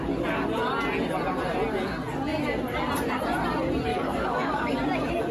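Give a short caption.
Many people talking at once: dense, overlapping chatter with no single voice standing out.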